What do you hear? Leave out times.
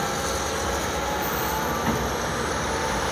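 Komatsu hydraulic excavator running steadily as it digs and loads.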